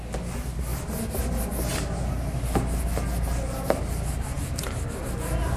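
Whiteboard being wiped with an eraser: a faint, steady rubbing with a few small clicks.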